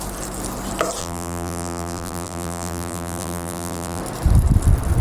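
Butter sizzling as it is rubbed over the hot plates of an electric waffle maker, a steady hiss. A few low bumps near the end.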